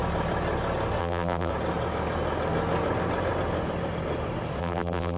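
A vehicle running steadily: an even low engine hum with a constant noise over it.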